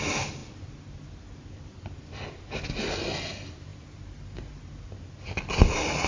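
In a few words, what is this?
cross stitching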